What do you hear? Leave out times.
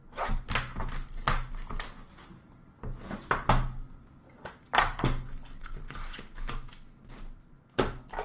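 Hands opening a sealed hockey card box: a string of irregular clicks, knocks and rustles from the box, its lid and packaging being handled on a counter.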